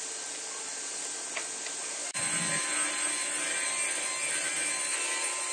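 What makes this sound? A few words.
car polisher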